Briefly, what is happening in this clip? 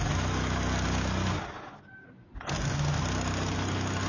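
Electric drill boring into the wall to take a wall plug for a pipe clip.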